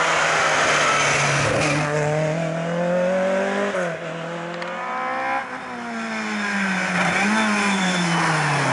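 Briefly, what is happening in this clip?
Rally cars driven hard one after another on a tarmac stage. The engines rev up and drop back again and again through gear changes and corners, including an orange Ford Escort Mk2 and a Citroën C2.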